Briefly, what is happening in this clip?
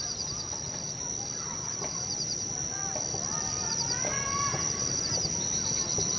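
Outdoor nature ambience: a steady high-pitched drone with regular short chirping trills.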